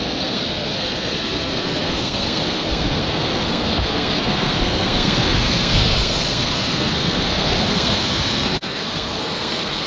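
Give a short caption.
Whitewater rapids rushing over steep bedrock slides, heard from inside the current: a loud, steady wash of churning water.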